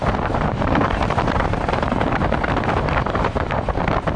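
Strong wind buffeting the microphone in irregular gusts over a steady, deep rushing roar from a large wedge tornado.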